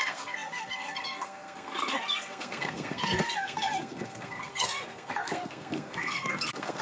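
A small dog, seen as a French bulldog, making repeated short, high-pitched squeaks and whines.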